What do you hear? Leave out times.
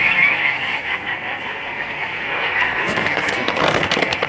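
Breeding colony of little auks calling on a sea cliff: many birds overlapping in a dense chatter of short, quickly repeated rising-and-falling calls.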